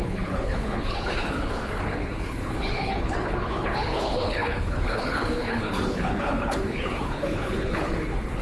East Nanjing Road Station, Shanghai - walking in the station
walking in the station, Binaural recording, Zoom H6+ Soundman OKM II
Shanghai, China, 23 November 2013